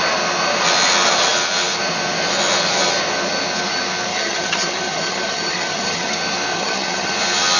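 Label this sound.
bench grinder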